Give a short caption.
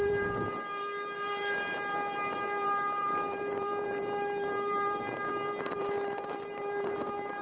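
American Signal T-135 electromechanical tornado siren sounding a steady alert tone while its head rotates.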